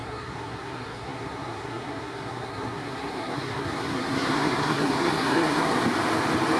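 Single-car diesel railcar approaching along the platform, its running noise growing steadily louder and stepping up about four and a half seconds in as it comes close, with a few steady tones over the rumble.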